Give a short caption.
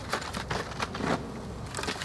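Dry sticks and branches cracking and snapping, with snow and brush crunching, as a person pushes out through a shelter of leaning sticks.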